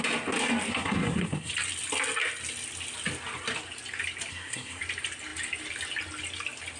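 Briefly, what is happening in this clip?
Kitchen tap running into a stainless steel sink while a whole raw chicken is rinsed under the stream.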